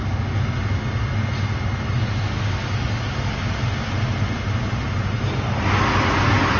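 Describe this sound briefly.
SEPTA ACS-64 electric locomotive standing at the platform, running with a steady low hum.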